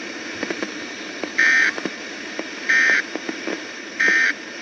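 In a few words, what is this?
weather radio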